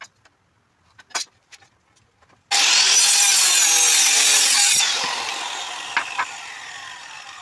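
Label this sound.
circular saw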